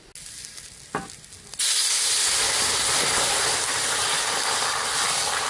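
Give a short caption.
A single click.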